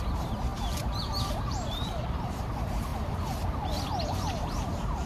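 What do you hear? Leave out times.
A siren slowly rising and falling in pitch.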